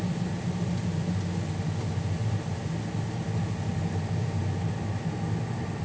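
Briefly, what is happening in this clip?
Combine harvester running steadily while cutting: a loud, low, even engine and machinery hum.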